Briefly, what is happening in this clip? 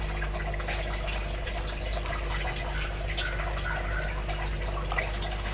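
Water dripping and trickling steadily, with a few small clicks, over a low steady hum.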